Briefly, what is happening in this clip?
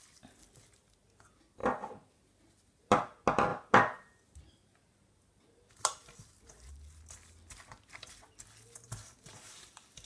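Hands rubbing seasoning into raw gray snapper pieces in a stainless steel bowl.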